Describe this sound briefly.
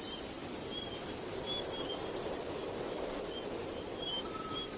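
Night insect chorus.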